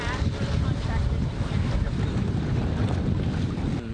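Wind buffeting the camera microphone: a loud, uneven low rumble with a fainter hiss over it.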